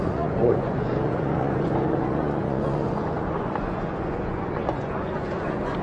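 Indistinct voices over a steady low hum, with no clear words.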